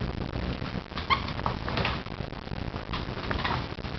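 A corgi mouthing and picking up a plush toy: several short, high squeaks and light scuffles, the clearest squeak about a second in.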